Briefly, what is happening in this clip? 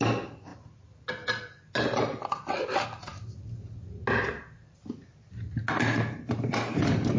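Kitchenware handling: a series of knocks, clinks and scrapes as a glass coffee jar is closed and set aside and an aluminium moka pot is handled and put together.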